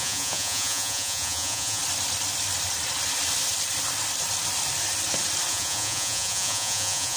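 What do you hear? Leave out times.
Sliced bitter gourd frying in hot oil in a non-stick kadai: a steady sizzle as the vegetable's water cooks off in the oil.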